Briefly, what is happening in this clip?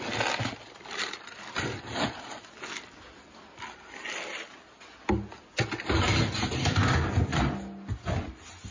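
Plastic scoop digging into pelleted horse feed and pouring the pellets into a plastic bucket: repeated short scrapes and rustling pours.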